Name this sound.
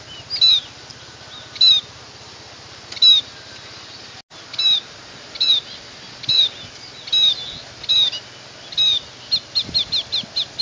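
munia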